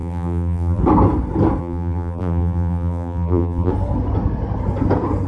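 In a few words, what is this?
excavator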